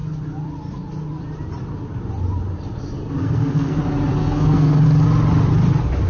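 A motor vehicle's engine running, growing louder from about halfway through and loudest near the end.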